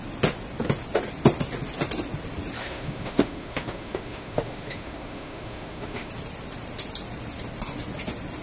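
Box cutter slitting packing tape on a large cardboard box, with irregular sharp crackles and taps of tape and cardboard as the flaps are worked open, over a steady hiss.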